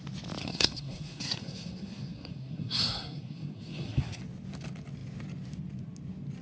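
Handling noise from plastic action figures and a paper cutout being moved about on a cloth blanket: soft rustling with scattered small clicks and knocks. The sharpest click comes about half a second in, and there is a short rustle a little past the middle.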